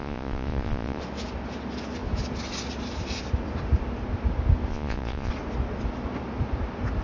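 Paper rustling and rubbing as hands handle the pages of a paper journal, with a busier run of rustling about one and a half seconds in. Light scattered taps and clicks on the paper follow, the last of them near the end as a small sticker is pressed onto the page.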